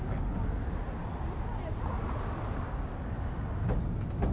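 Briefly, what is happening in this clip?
Busy street ambience: steady road-traffic noise from passing cars and buses, mixed with the chatter of passersby walking close by.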